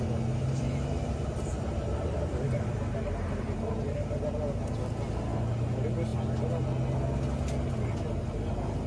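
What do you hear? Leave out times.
Volvo B9TL bus's six-cylinder diesel engine and Voith automatic gearbox heard from inside the lower deck under way, a steady loud drone.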